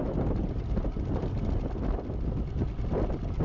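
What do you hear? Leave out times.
Wind buffeting the microphone, loud and gusty, over the steady running of a small boat's outboard motor at trolling speed.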